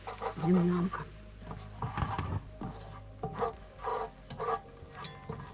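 Honey mushrooms sizzling in a frying pan while a utensil stirs and scrapes them in a series of short strokes from about two seconds in.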